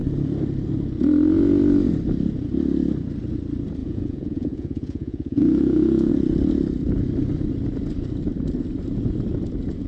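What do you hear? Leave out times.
Dirt bike engine heard from on board.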